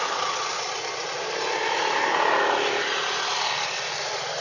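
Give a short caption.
Outdoor background noise: a steady hiss that slowly swells and fades.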